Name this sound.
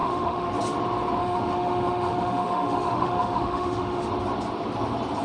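whiteboard wiping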